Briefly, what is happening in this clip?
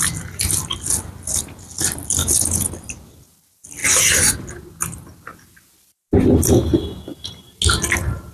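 Close-miked eating sounds: wet chewing and mouth clicks in irregular bursts, with fingers working through saucy curry and noodles.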